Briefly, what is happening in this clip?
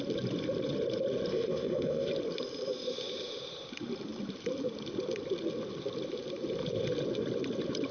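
Scuba regulator breathing heard underwater.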